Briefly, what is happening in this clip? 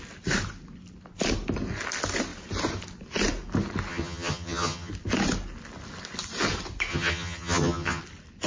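A large batch of slime being kneaded, squeezed and pulled apart by hand in a glass dish, making an irregular run of squishy clicks and pops.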